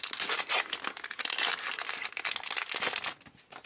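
Foil Pokémon booster pack wrapper crinkling as it is torn open by hand, thinning out to a few faint crackles after about three seconds.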